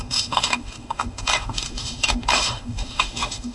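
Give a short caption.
Small scissors snipping around a drawing in a piece of brown paper: many short, irregular snips. A faint steady hum runs underneath.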